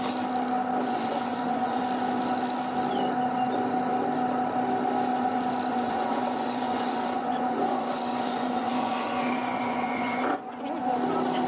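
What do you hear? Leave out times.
Wood lathe running while a gouge cuts into a spinning glued-up blank of small wood pieces: a steady motor hum under a continuous scraping hiss of shavings peeling off. There are several brief gaps where the tool lifts away from the wood.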